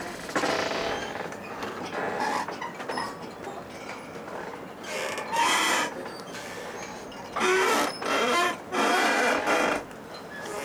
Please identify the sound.
Sound effects > Other
the creaking pier in the harbor during a sea storm. Olympus LS10 + Primo Łeba, Poland
creak, field-recording, sea